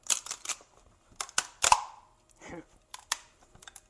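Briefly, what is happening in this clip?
Handling noise from a flexible 3D-printer build plate with a printed PLA pot on it: scattered light clicks and taps as the plate is tilted and turned.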